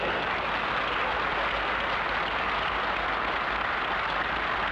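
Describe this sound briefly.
Audience applauding.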